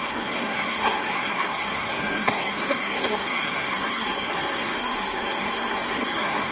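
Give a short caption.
Steady low hiss with a faint, constant high-pitched whine and a few faint ticks; no speech.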